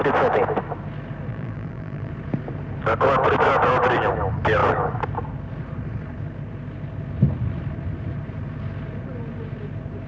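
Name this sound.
pad ambience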